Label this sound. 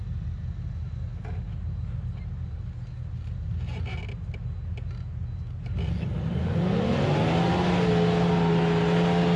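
SUV engine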